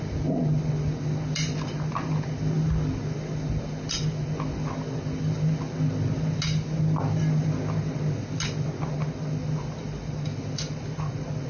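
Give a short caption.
Chef's knife cutting broccoli into florets.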